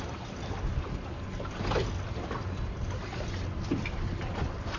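Steady low rumble of wind and water around a small boat, with a couple of faint knocks about two and four seconds in.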